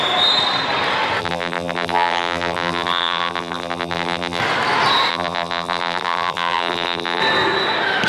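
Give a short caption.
Busy volleyball hall: sneakers squeaking on the hardwood court, the ball being struck with sharp smacks, and a constant din of players' and spectators' voices echoing around a large room.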